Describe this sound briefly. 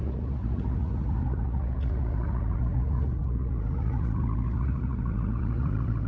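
2016 Dodge Challenger SRT Hellcat's supercharged 6.2-litre HEMI V8 idling steadily through Vibrant aftermarket mufflers, a deep, even rumble with no revving.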